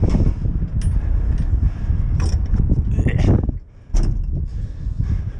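Metal clanks and rattles of a padlock and steel access gate on a Liebherr tower crane being unlocked and opened, with a rising creak about three seconds in and a sharp clank just after.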